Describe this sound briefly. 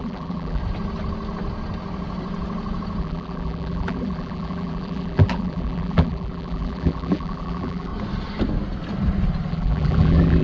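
A small fishing boat's engine idling steadily, with scattered knocks and clatter as the buoy line and pot gear go overboard.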